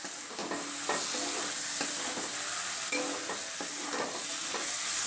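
Fried potato wedges and spiced onion-tomato masala sizzling in a metal kadai while a metal spatula stirs them, scraping and tapping the pan irregularly, about once or twice a second. The potatoes are being mixed into the masala as it fries.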